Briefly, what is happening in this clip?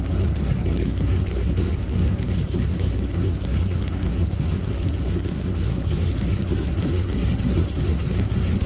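Spartan Executive's radial engine idling steadily, a constant low drone with no change in speed.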